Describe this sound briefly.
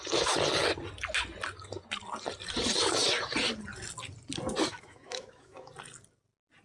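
Close-up chewing and mouth noises of a person eating rice, mutton curry and greens by hand, in irregular bursts with short pauses between mouthfuls.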